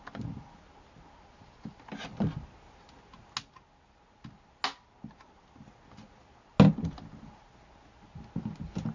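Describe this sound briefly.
Scattered sharp clicks and knocks of hard plastic being handled: the ear flaps moved and the hinged cap over the nose light snapped open and shut on a plastic toy radio. About a dozen separate clicks come at irregular intervals, with light rubbing between them.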